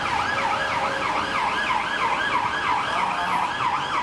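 Emergency vehicle siren in fast yelp mode: a rapid rising-and-falling wail repeating about three times a second, over street traffic.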